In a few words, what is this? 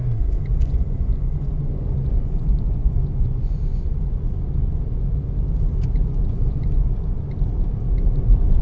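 car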